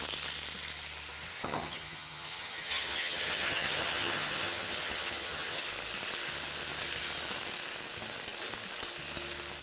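Freshly added brinjal (eggplant) pieces sizzling in hot oil in a kadai with curry leaves, green chillies and peanuts, stirred with a perforated steel ladle. The sizzle is loudest mid-way, and scrapes and clicks of the ladle against the pan come more often near the end.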